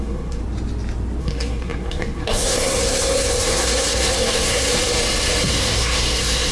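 Butter dropped into a hot nonstick pot, setting off a sudden sizzle about two seconds in that carries on steadily as it melts.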